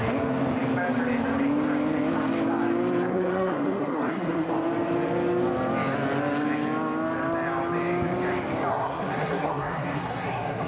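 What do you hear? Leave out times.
BMW E36 and E46 3 Series race cars accelerating past on the straight, engines climbing in pitch through each gear and dropping back at every upshift, one car after another.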